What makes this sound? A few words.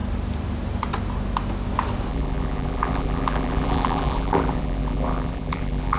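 remote control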